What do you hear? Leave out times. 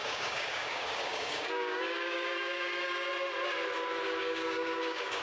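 Durango and Silverton narrow-gauge steam train passing, its wheels clattering over the rail joints.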